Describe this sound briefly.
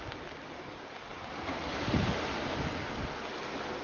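Small sea waves breaking and washing up onto a pebble shore.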